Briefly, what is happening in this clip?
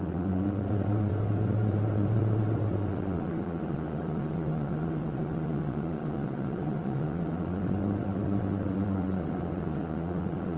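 A Nissan Fuga 350GT's 3.5-litre V6 with a one-off quad-outlet exhaust, heard from inside the cabin while driving. A steady low engine drone runs over road and tyre noise, and the engine note steps up and down in pitch several times.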